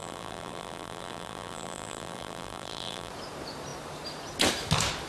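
A bow shot at a bull elk: quiet at first, then one sharp snap of the bow and arrow about four and a half seconds in, followed by a couple of lighter clicks. After it comes the elk's hoofbeats and crashing as it runs off through the timber.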